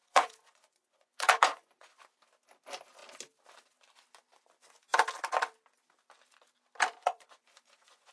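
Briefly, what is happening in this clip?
Chunks of broken stone being loaded by hand into a wheelbarrow: rocks dropping in and knocking against each other.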